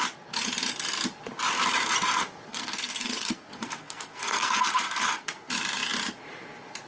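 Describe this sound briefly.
Rolleiflex Old Standard's film advance being wound in short turns, dragging the paper backing of 120 roll film across the camera's metal film track.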